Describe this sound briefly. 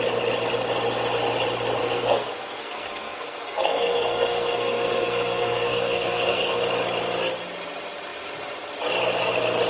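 Enshu SBV400 CNC vertical milling machine cutting a steel plate, running with a steady whine and hum.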